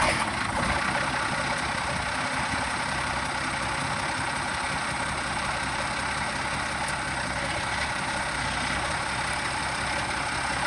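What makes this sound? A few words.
tractor engine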